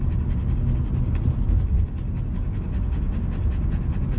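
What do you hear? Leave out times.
Golden retriever panting fast and evenly, close up, over the steady low rumble of the car's engine and road noise in the cabin.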